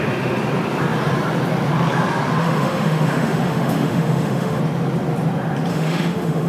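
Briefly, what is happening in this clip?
Montgomery Kone elevator.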